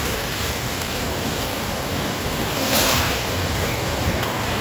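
Steady rushing outdoor background noise, with a brief louder hiss about three seconds in.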